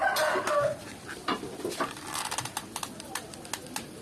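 Hot glue gun being worked against a plastic toy rifle stock: a run of short, sharp clicks and taps from the trigger feed and the plastic being handled. A brief pitched, wavering sound comes first.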